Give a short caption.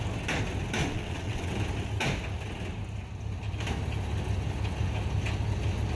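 A diesel truck engine idling steadily.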